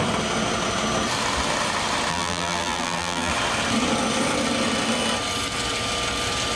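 Bandsaw running steadily, its blade cutting through a thick hardwood board to saw out handle blanks.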